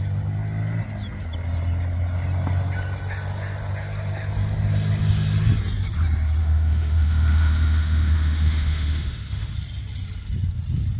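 Honda Monkey's single-cylinder engine running as the small motorcycle is ridden across a field. The engine note steps in pitch a few times, is loudest in the middle and drops off near the end.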